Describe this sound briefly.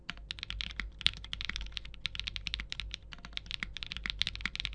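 Typing on an ai03 Vega custom mechanical keyboard with lubed milky-top Creameron switches, a POM plate and GMK keycaps: a fast, dense stream of keystroke clacks.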